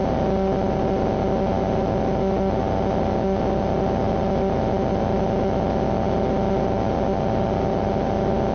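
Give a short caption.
Flight Design CTSW light aircraft's Rotax 912 engine and propeller heard from inside the cockpit, a steady unbroken drone with a constant droning note, climbing out just after takeoff.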